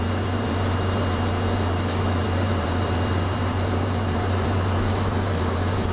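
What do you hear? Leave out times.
Steady machinery hum with several constant tones over a noisy rush, typical of railway equipment running.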